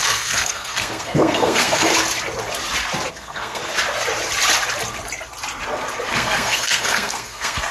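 Footsteps and shuffling of people walking along a narrow rock-cut tunnel, an irregular run of scuffs, with a couple of sharp clicks near the end.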